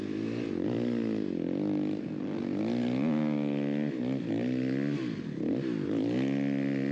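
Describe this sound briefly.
Snowbike engine running under riding load, its pitch rising and falling over and over as the throttle is worked.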